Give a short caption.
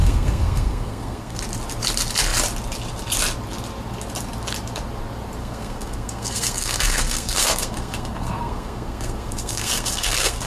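Foil wrappers of 2023 Bowman Chrome University football card packs being torn open and crinkled, in several short bursts.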